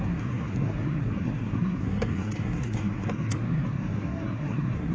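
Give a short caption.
A steady low rumble.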